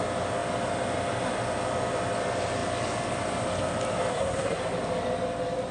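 Steady mechanical hum of a store's background machinery, with faint steady whining tones and a few light clicks.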